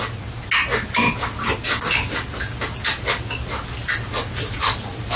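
Metal spoons and chopsticks clicking and scraping against ceramic bowls during a meal: a string of short, irregular clinks.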